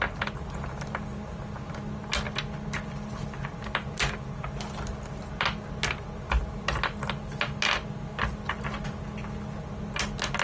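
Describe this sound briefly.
Small ELNA aluminium electrolytic capacitors (680 µF 35 V, RJB/RJF series) clicking and clattering against one another and the table as a hand sorts through a loose pile. The clicks are light and irregular.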